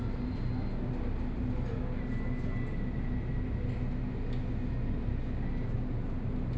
Yilan Transfer Station, Yilan City - In convenience stores
In convenience stores
Sony PCM D50+ Soundman OKM II
Yilan County, Taiwan